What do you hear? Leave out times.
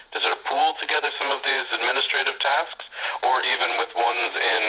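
A man talking over a telephone line in a thin, narrow-band voice, with a few short pauses.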